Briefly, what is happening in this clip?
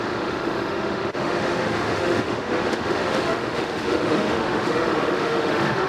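Hyundai Trajet minivan's engine running steadily as the van pulls out of a parking space at low speed and drives off.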